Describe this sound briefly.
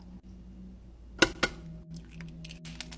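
Food being put into a ceramic bowl: scattered sharp clinks and taps of a glass jar, fork and spoon against the bowl, with short rustles and soft plops of food. A faint steady hum runs underneath.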